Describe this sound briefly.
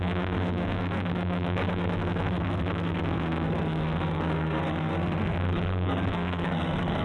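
Multirotor's brushless motors and propellers humming steadily in flight, heard through the onboard camera's microphone over a band-limited analog video link and heavily mixed with hiss.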